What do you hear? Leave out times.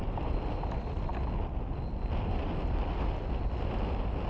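Strong wind buffeting the microphone, mixed with choppy sea water washing against a kayak's hull.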